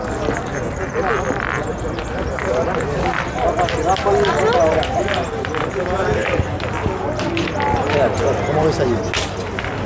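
Background voices talk on and off, with scattered small clicks. About half a second before the end comes one sharp, loud clack: a thrown steel pétanque boule landing at the head.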